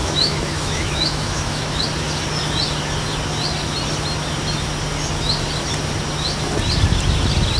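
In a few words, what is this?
bird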